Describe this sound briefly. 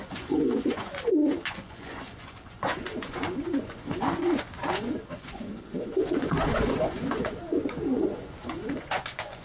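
Domestic pigeons cooing: repeated low, warbling coos all through.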